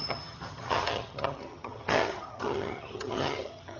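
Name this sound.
wrench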